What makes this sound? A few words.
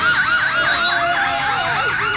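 siren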